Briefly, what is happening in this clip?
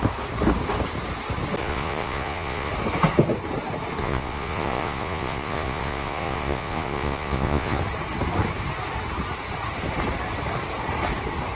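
Express passenger train running on the track: a steady rumble with wheels clattering over the rail joints and some wind noise on the microphone.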